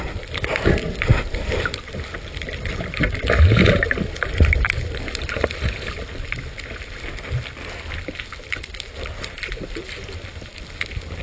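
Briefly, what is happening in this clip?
Underwater sound picked up by an action camera.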